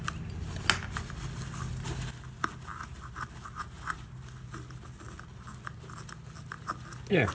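Razor blade scraping and picking old foam double-stick adhesive off the plastic back of a small blind spot mirror, then fingertips rubbing and peeling the leftover residue: a run of faint, irregular scratchy clicks.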